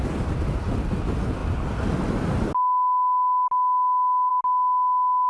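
Wind rushing over the microphone of a camera on a moving motorcycle. Then, just under two and a half seconds in, all other sound cuts out and a steady high-pitched censor bleep takes over, broken by brief gaps about once a second.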